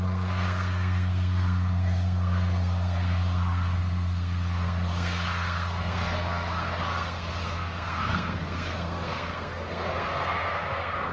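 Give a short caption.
Zlin Z-137T Agro Turbo's Walter M601 turboprop engine and propeller powering up for take-off.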